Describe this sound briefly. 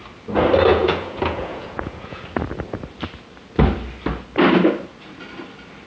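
Kitchen items being handled: several short knocks and clatters of a jar and utensils, with pauses between them.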